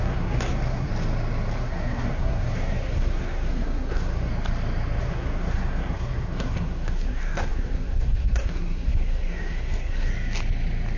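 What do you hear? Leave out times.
A white SUV drives past at low speed.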